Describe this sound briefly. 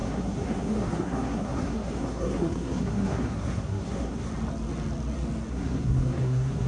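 Bicycle tyres spinning on Tacx rollers: a steady whirring hum.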